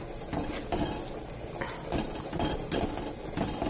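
A wooden spatula stirring and scraping a thick mashed sweet-potato and coconut mixture around a metal pan, in a run of quick strokes about two or three a second.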